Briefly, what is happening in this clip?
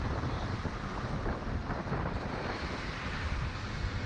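Wind rushing over the microphone of a moving motorcycle, mixed with its engine and tyre noise. The Scania coach is running close alongside.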